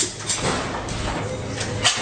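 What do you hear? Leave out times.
Antique stationary gas engines running together: a steady low hum with irregular sharp exhaust cracks and mechanical clatter.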